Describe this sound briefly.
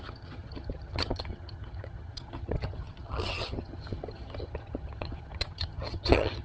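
Close-miked eating sounds: a metal spoon scooping soft mango cream dessert from a plastic cup, and the wet mouth sounds of chewing and swallowing it, heard as scattered short clicks and soft noisy bursts.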